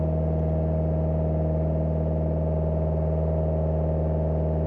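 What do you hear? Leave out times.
Cozy Mk IV's rear-mounted pusher engine and propeller droning steadily in flight, heard inside the cockpit.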